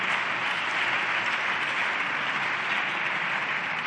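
Seated parliamentary deputies applauding steadily, a sustained sound of many hands clapping.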